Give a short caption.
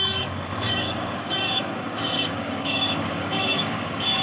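JCB backhoe loader's diesel engine running steadily.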